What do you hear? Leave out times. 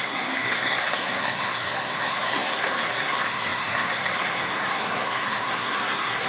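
Several model trains running at once on a model railway layout: a steady whirr of small electric motors and metal wheels on the rails.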